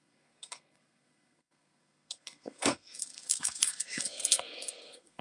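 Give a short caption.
Scattered sharp clicks.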